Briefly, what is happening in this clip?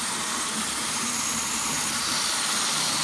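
Toy train running around a plastic track loop.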